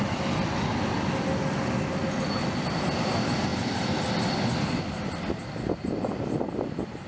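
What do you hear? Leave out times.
Porto Metro Eurotram light-rail vehicle passing close by: a loud, steady rolling rumble with a faint steady whine.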